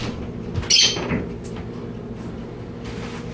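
A short, loud noise of something being handled at the kitchen counter about a second in, over a faint steady hum.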